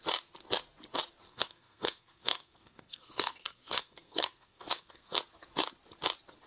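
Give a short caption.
Close-miked chewing of passion fruit seeds.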